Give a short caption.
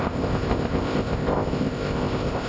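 The AXN Floater Jet's electric motor and propeller running in flight, a steady hum that shifts in pitch a few times with the throttle, heard close up under heavy wind rush on the model's onboard camera microphone.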